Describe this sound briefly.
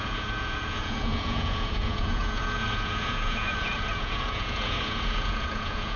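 Classic Vespa scooter's two-stroke engine running steadily at cruising speed, heard from the scooter itself, with wind rushing over the microphone.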